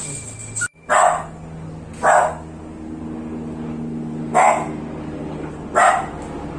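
Poodle puppy barking: four short, high barks spaced one to two seconds apart.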